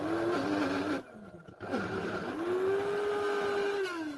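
Electric mixer grinder grinding grated coconut with green chillies, cumin and turmeric into a coarse paste, run in two pulses. It runs about a second, drops off briefly, then runs again for about two seconds before cutting off and winding down with a falling whine near the end.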